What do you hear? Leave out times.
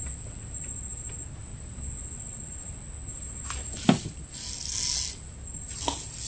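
Insects chirring with a steady, very high-pitched trill over a low, even rumble. A few short knocks and rustles break in.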